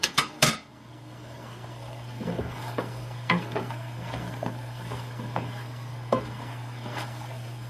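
Three sharp knocks about half a second to half a second in, then a wooden spatula stirring and scraping Brussels sprouts, mushrooms and vegetables sautéing in a stainless steel pan, with a light sizzle. A steady low hum sets in about half a second in.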